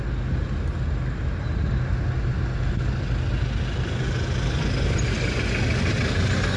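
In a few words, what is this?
vehicle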